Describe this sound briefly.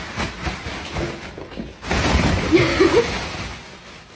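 A thin plastic carrier bag rustling and crinkling as it is shaken and handled.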